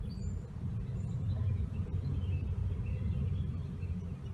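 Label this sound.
outdoor ambience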